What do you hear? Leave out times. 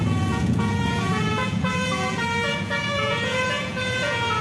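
Tour bus telolet horns playing multi-tone tunes, the notes stepping up and down one after another without a break.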